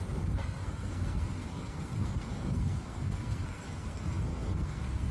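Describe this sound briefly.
Wind buffeting the microphone: a steady low rumble that swells and dips.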